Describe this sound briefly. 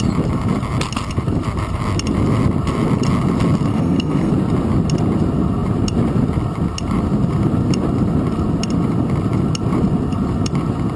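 Bicycle riding along city streets, heard from a camera on the handlebars.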